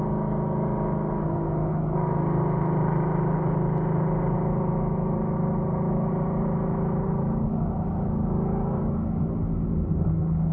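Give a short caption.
2015 Ford Mustang GT's 5.0-litre V8 running steadily at cruising speed, about 50 to 60 mph, with tyre and road rumble, heard from inside the cabin.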